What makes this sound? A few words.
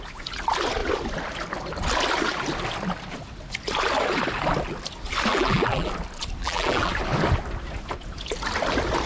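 canoe paddle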